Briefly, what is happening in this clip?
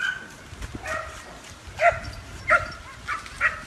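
Polish hound (Gończy Polski) baying while running.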